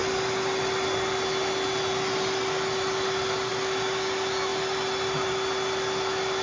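AIIYME high-velocity dog grooming dryer blowing air through its hose nozzle: a steady rush of air with a constant motor hum, holding one speed throughout.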